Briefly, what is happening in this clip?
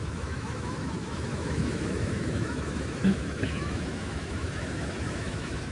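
Steady rushing noise of sea surf and wind on a beach.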